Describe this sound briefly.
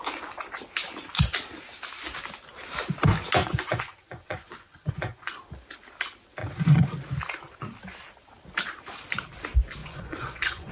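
Chewing and mouth smacks of people eating with their hands, heard as scattered short clicks and smacks.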